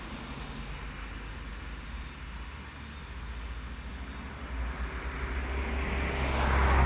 水璉村, Shoufeng Township - Cicadas sound
Cicadas sound, Traffic Sound, Birdsong, Very hot days
Shoufeng Township, 花東海岸公路, 28 August 2014